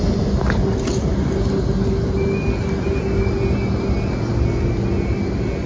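Oscar H-set electric train standing at the platform, its onboard equipment giving a steady low hum. A faint high whine joins from about two seconds in until near the end, and there are a couple of light clicks about a second in.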